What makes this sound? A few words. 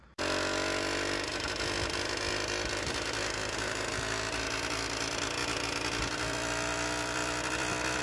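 motorized bicycle engine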